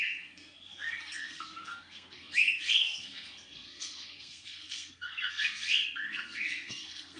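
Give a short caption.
Cockatiel nestlings calling in the nest box: a run of short raspy squawks.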